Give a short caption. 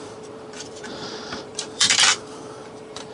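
Circuit board and plastic case of a payphone modem being handled: scattered sharp clicks and knocks.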